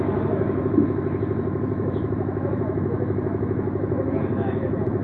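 A motor or engine running steadily, a low hum with a fast, even pulse, which cuts off abruptly just before the end.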